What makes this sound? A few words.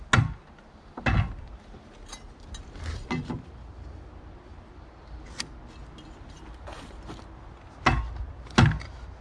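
circular saw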